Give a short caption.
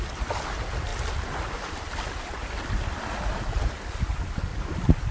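Wind buffeting the microphone over water rushing and splashing along the hull of a Jantar 21 sailboat under sail in a choppy chop.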